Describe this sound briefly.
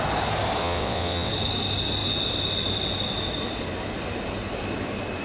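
Canadian Pacific freight train's cars rolling past with a steady low rumble, wheels squealing at several steady high pitches that come and go over it.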